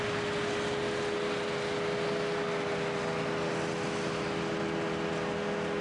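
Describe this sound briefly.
Claas Jaguar self-propelled forage harvester working in grass, its engine and chopper giving a loud steady drone, with the tractor pulling the trailer alongside running too.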